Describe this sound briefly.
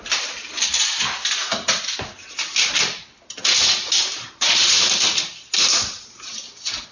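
Retractable metal tape measure being pulled out, slid along walls and a countertop and reeled back in. It makes bursts of clicking and scraping with short pauses between.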